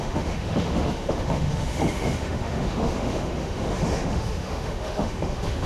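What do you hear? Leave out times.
Deccan Express coach wheels running on the track, heard at an open coach door: a steady rumble with the clack of wheels over rail joints.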